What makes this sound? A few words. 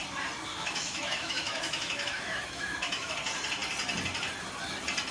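mechanism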